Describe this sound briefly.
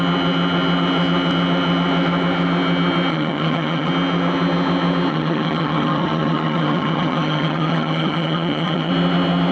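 Wire-straightening machine for staple-nail wire running steadily: its electric drive motor and straightening rollers give a constant low hum with a steady high whine above it.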